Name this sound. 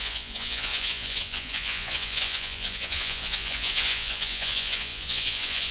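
hand claps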